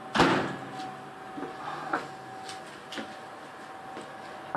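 Kitchen handling sounds: one loud sharp knock about half a second in, then a few light clicks and taps, over a faint steady hum.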